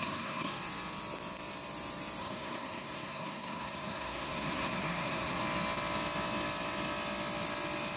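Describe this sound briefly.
Refrigeration skid with scroll compressors running: a loud, steady machine drone made of many even hum tones, with a high, steady whine above them.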